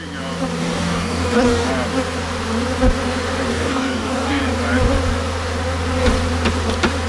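A mass of Italian honeybees buzzing in a steady hum as a package of bees is shaken out into a wooden hive box. Two sharp knocks from the wooden package being handled, about one and two and a half seconds in.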